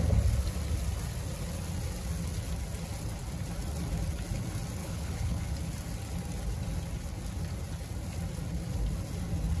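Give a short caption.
Inside a car driving on a rain-soaked highway: a steady low rumble of tyres and engine, with a hiss of rain and road spray.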